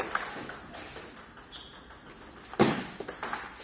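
Table tennis ball clicks: a few light ticks early on, then a loud sharp knock nearly three seconds in as a rally gets under way, with the ball striking the paddles and the table.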